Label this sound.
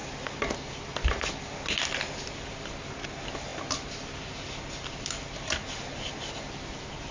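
cat playing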